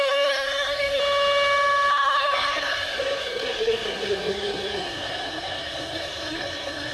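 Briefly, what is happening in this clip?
Civil defence air-raid siren sounding a single pitched tone.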